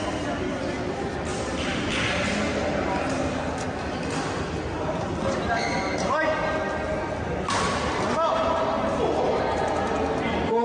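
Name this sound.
badminton racket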